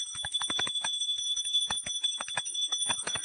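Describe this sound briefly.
Brass puja hand bell (ghanti) rung continuously during aarti.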